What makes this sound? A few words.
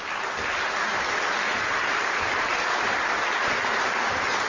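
applause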